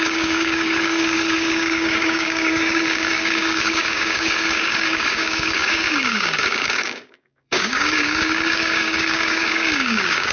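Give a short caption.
Silver Crest high-speed countertop blender chopping whole pickled olives, pits and all, in water.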